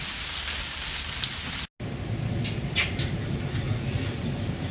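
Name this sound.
thunderstorm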